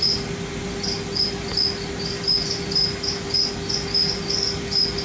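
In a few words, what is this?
cricket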